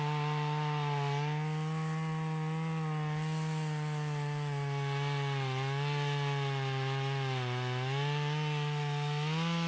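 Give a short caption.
Two-stroke chainsaw revving up to full throttle and cutting through ash wood; its engine pitch sags several times as the chain bogs in the cut and picks back up in between.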